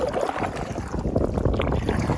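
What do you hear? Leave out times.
Wind buffeting the microphone over choppy water slapping and lapping against the hull of an Eddyline Skylark sit-inside kayak.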